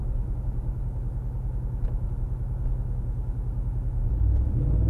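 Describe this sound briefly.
A GMC Sierra 1500's 6.2-litre V8 through a stainless MPI Bullnoze cat-back exhaust, heard from inside the cab while driving.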